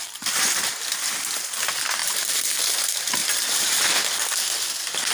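Dry oil palm fronds and debris crackling and crunching: a dense run of small crackles and rustles that picks up about half a second in and keeps going.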